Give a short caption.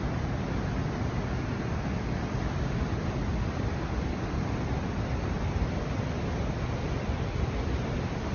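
Steady roar of Låtefossen, a large waterfall, close by: an even, unbroken rush of falling water.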